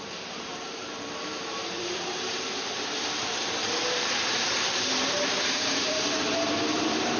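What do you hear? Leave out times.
Keihan electric train pulling out of the station.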